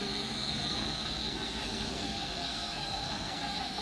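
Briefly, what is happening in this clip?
GWR 5101-class large prairie tank locomotive No. 4110 moving slowly past.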